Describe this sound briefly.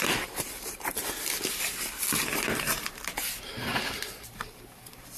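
A cardboard parcel being opened: a knife cutting its clear packing tape, the tape and cardboard tearing, and the flaps pulled back. Irregular bursts of tearing and crinkling with scattered sharp clicks.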